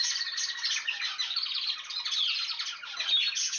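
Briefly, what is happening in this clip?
American Singer canary singing roller-canary style.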